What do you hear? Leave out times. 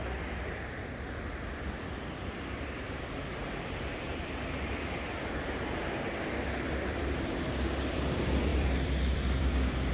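City street traffic: a continuous rush of vehicles passing.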